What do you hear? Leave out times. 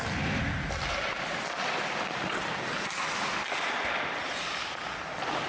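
Ice hockey drill sounds on a rink.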